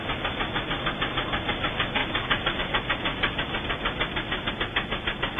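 Riding lawn mower engine running steadily while mowing, heard faintly as a rapid, even pulse of several beats a second.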